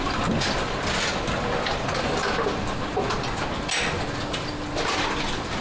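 Brunswick Model A pinsetter running through its cycle: irregular metallic clanks and knocks from the rake mechanism and cam-and-roller drive, with a sharp clack about three and a half seconds in.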